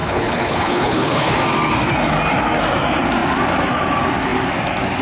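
A motor vehicle passing on the road, its tyre and engine noise swelling to a peak about one and a half seconds in and then slowly fading.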